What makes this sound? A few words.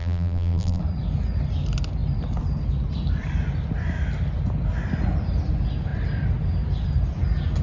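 crow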